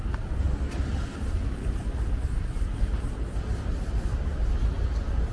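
Outdoor street ambience dominated by a low, gusting rumble of wind on the microphone, with a few faint clicks, one near the end.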